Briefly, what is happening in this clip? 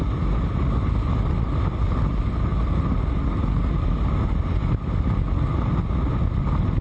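Steady loud wind rumble buffeting the microphone of a skier's point-of-view camera at speed, over the hiss of skis running on packed snow.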